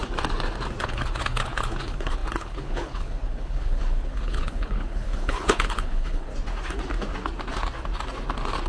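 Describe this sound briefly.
Supermarket aisle ambience: a continuous rattle of small clicks, like a shopping trolley rolling over a tiled floor, over a steady low hum.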